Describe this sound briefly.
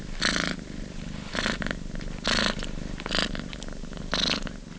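Domestic cat purring close up.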